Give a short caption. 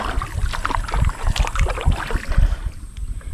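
Kayak being paddled: paddle strokes splashing in the water.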